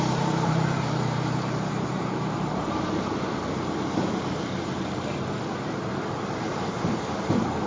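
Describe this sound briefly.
Diesel engine of a loaded Mitsubishi heavy truck pulling uphill in low gear.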